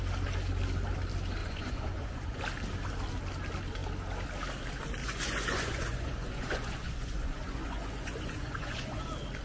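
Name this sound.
canoe paddle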